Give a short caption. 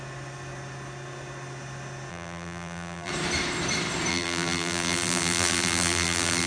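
Futura Millennium touchless in-bay car wash machinery running with a steady hum and a low tone.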